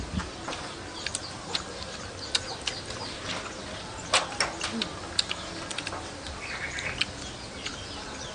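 Crunching and chewing of crispy battered deep-fried frog: scattered sharp crackles and clicks, with bird chirps in the background.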